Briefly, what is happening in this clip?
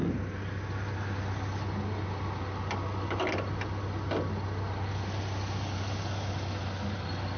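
Jeep Wrangler's 4.0-litre inline-six engine idling with a steady low drone. A few sharp knocks or clicks sound over it.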